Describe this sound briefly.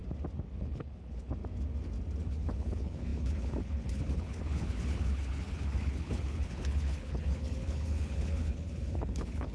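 A vehicle driving over a rough, rutted dirt road: a steady low rumble with frequent knocks and rattles as it takes the bumps. Wind buffets the microphone.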